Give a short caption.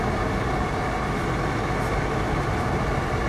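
Car engine and road noise heard inside the cabin of a moving car, steady throughout.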